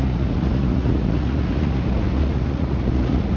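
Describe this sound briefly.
Steady, loud wind rushing over a camera microphone on the front of a moving SUV, a constant low rumble mixed with road noise from the car driving at speed.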